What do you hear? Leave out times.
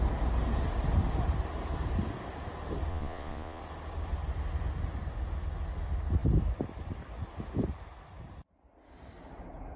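Chiltern Railways Class 165 diesel multiple unit with underfloor diesel engines, its engine hum and wheel noise rising as it draws near.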